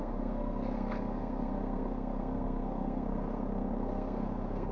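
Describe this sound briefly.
Steady mechanical hum inside a parked car's cabin, with a couple of light clicks.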